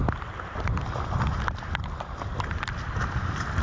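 Wind rumbling on the microphone with footsteps in wet mud, and many irregular sharp clicks and knocks.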